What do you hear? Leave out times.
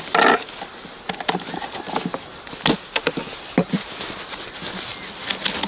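A knife and bamboo skewers working in a wooden skewer-making box: irregular sharp clicks, taps and scrapes of blade and sticks on wood.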